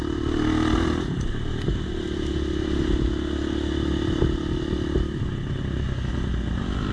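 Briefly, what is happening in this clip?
Dirt bike engine running under way on a dirt trail, the revs dropping and picking up again several times as the throttle is worked. Scattered clatter comes from the bike over the rough ground.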